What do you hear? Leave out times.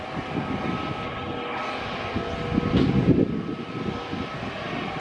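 Twin-engine jet airliner's engines running as it rolls slowly along the runway: a steady low rumble with high whining tones on top.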